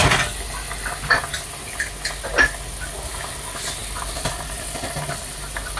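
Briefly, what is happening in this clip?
Broth simmering faintly in a wide pan, with scattered light clicks and taps of kitchen items.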